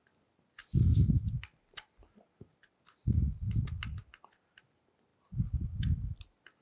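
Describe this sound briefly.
Gloved hands rubbing and working along the edge of a freshly epoxied Turcite wear strip on a cast-iron machine way.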